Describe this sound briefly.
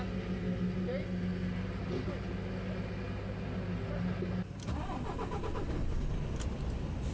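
Truck diesel engine idling steadily under faint voices.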